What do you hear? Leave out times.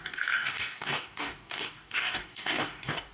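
Small plastic craft jars being handled and opened, and their glitter and sequins shaken and poured out: sharp clicks from lids and containers between irregular bursts of rustling and rattling.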